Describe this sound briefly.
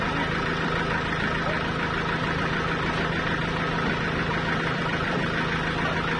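Stationary diesel engine of a home-made band sawmill running steadily, with no cutting under way.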